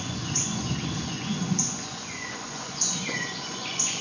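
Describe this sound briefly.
Birdsong.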